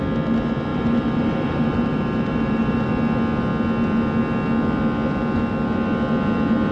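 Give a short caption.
Cabin sound of an Airbus A320-212 during its takeoff roll: its CFM56 turbofan engines run steadily at takeoff thrust with a layered whine over wheel and airflow rumble.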